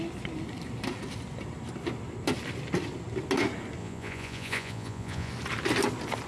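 Several sharp clicks and knocks, irregularly spaced, as the folding legs of an Ooni Fyra pizza oven are worked and the oven is shifted about on a wooden table.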